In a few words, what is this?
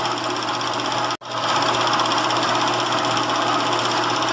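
locomotive engine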